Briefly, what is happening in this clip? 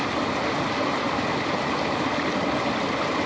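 Small waterfall splashing down over rocks into a pool: a steady, unbroken rush of water.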